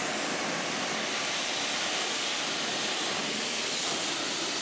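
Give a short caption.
High-pressure water jet from a pressure washer lance spraying against steel machinery: a steady, loud hiss of spray and splashing water as concrete buildup is washed off.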